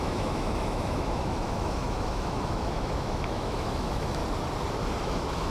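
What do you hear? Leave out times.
Loud, steady rush of falling and churning whitewater from a waterfall, a dense unbroken roar with no pauses.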